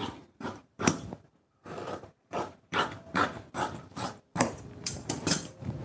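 Fabric shears cutting through folded cloth: a quick, uneven series of short crisp snips and cloth rustles.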